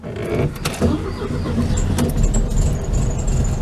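Air-cooled Volkswagen Beetle engine running steadily, heard from inside the car, with a few light clicks and rattles about half a second in.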